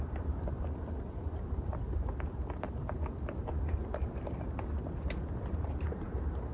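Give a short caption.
Rabbits chewing, heard as faint, irregular crunching clicks over a low rumble.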